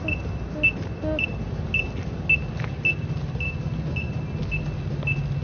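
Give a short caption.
Pedestrian crossing signal beeping while the walk light is green.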